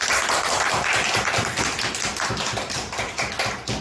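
Applause from a small group: many quick, irregular hand claps.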